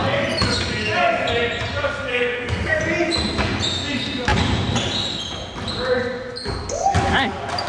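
A basketball bouncing on a gym's hardwood court among indistinct shouts and chatter from players, in the reverberant space of an indoor gym.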